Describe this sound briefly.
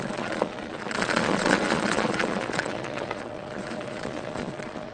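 Vacuum cleaner running with a steady hum as it sucks up crunchy debris from a shag rug.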